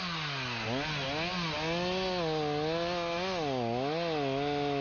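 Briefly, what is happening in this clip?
Stihl two-stroke chainsaw cutting into the trunk of a dead spruce at high revs, its pitch sagging and recovering as the chain bites into the wood.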